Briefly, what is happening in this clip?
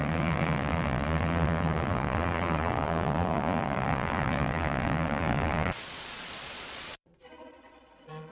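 Heavy-haul trucks pulling an oversize load on a multi-axle trailer: a steady engine drone under a loud, continuous rushing noise.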